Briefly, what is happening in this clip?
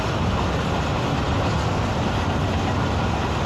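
Heavy diesel machinery working.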